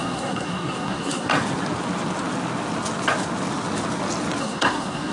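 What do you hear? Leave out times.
Bicycle rolling along a park path.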